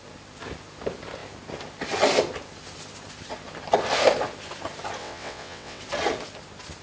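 Handling noises: about five short rustles and knocks over several seconds, the loudest about one and a half and three and a half seconds in, as emergency medical equipment is handled.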